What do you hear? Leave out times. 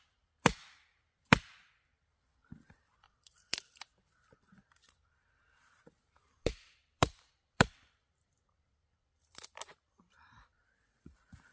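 Wood being chopped for a campfire: sharp, hard strikes in irregular groups, three in quick succession, a pause with lighter knocks.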